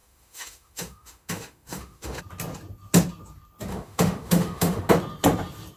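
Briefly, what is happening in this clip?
Thin wooden shelf boards being forced by hand into tight slots of a wooden rack. Runs of rapid wood-on-wood knocks and scrapes are broken by a few short pauses, and the fit is tight because the slightly wet wood has swollen.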